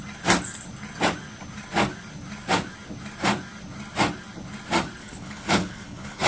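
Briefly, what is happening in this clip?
Epson inkjet printer printing a page.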